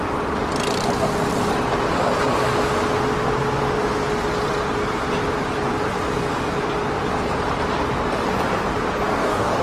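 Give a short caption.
Electric tram running along its track: a steady rumble with a constant motor hum and a whine that glides down and up in pitch.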